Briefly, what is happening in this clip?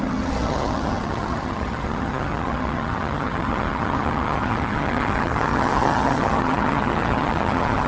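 City transport noise.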